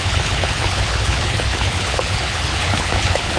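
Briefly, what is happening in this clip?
Steady rain falling on wet stone and forest leaves, with frequent sharp taps of single heavy drops landing close by.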